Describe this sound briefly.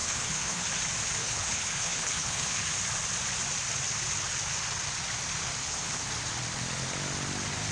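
Tiered ornamental fountain running, its water steadily splashing down the tiers into the pool, over a low steady hum.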